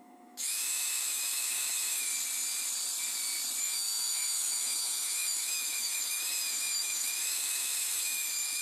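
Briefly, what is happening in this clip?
Plunge router running with a steady high-pitched whine as it cuts a mortise into the wooden edge of a workbench, the pitch wavering slightly with the load.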